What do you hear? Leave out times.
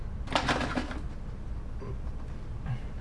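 Parts and packaging being handled during a PC build: about four short clattering, rustling knocks.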